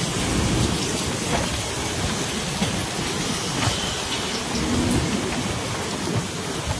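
Strong sandstorm wind rushing and buffeting the microphone: a continuous noisy rush with gusty low rumbling.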